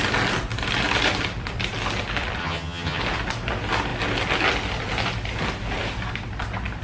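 A plastic poly mailer bag being torn open by hand, without scissors, with irregular crinkling and crackling of the plastic, loudest just at the start. A steady low hum runs underneath.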